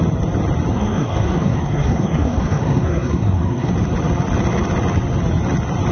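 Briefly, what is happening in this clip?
Quadcopter drone's electric motors and propellers running steadily in flight, heard up close from the camera mounted on the drone: a loud, even whir with a bright hiss on top.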